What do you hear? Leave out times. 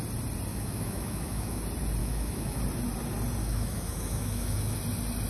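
Original Sabalon 420 mL aerosol hair spray can spraying continuously with its valve held down: a steady hiss with a low rumble underneath.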